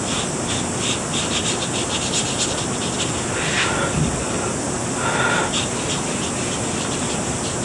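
Watercolour paintbrush stroking and dabbing on drawing paper: many short, soft scratchy strokes over a faint steady hiss. There are two louder soft sounds about three and a half and five and a half seconds in.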